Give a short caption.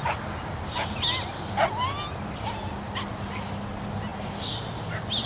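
Outdoor field-recording ambience: scattered short bird calls, some of them duck-like, over a steady low hum and rumble.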